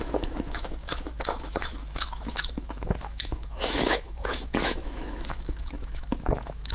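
Close-miked chewing and wet mouth smacks of a person eating curry rice. A larger burst comes about three and a half seconds in as a heaped spoonful goes into the mouth.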